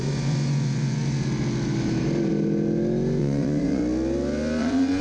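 Onboard sound of a Yamaha sport bike's inline-four engine, with wind noise. The engine note falls as the bike slows into a tight corner and holds low through it, then rises steadily as the bike accelerates out. There is a short dip in pitch near the end.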